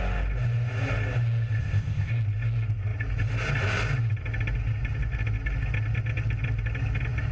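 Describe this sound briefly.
Dirt-track race car's engine running steadily at low speed, heard from inside the cockpit as a loud, even low drone.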